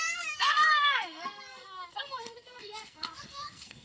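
A young child shouting and squealing with excitement, high-pitched and loudest in the first second or so, then quieter children's voices.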